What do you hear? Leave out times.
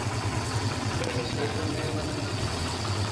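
Kawasaki Barako motorcycle's single-cylinder four-stroke engine idling steadily, with an even, fast pulse.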